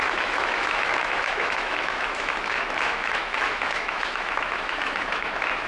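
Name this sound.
audience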